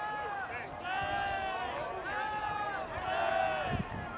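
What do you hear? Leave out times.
Voices shouting across an open playing field.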